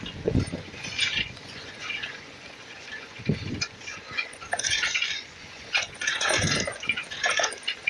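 Bicycle rattling and clinking as it rides over brick paving: irregular light clinks with a few low knocks.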